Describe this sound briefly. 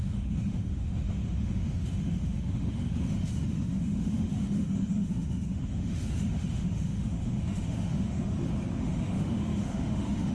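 Freight train of empty container flat wagons rolling past: a steady, loud rumble of wheels on rail.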